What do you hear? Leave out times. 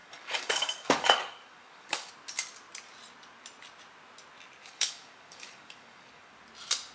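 Steel F clamps being handled and set down on a workbench.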